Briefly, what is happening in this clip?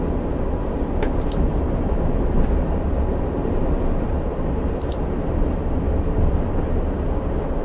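Cabin noise of a coach cruising on a highway: steady engine drone and road rumble.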